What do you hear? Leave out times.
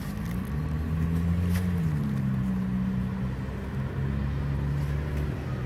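A motor engine runs steadily with a low hum.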